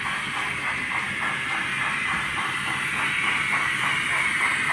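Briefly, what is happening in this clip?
Sound decoder of a OO-gauge Bachmann GWR Class 45xx Prairie tank model playing fast steam-exhaust chuffs with hiss through its small speaker, mixed with the clatter of the model's mechanism and wheels.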